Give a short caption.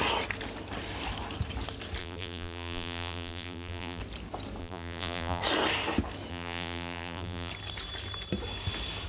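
Two people eating rice and curry with their hands from steel plates: quiet chewing and the soft squish and scrape of fingers mixing rice.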